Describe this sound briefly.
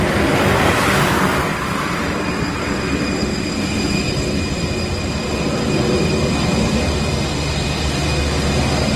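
Airbus A320's twin jet engines at taxi power as the airliner taxis and turns on the runway: a steady rumble with a thin high whine.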